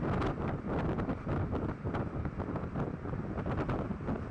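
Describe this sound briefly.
Loud, steady wind buffeting on the microphone of a phone held at the window of a moving road vehicle, fluttering unevenly, with the vehicle's running noise underneath.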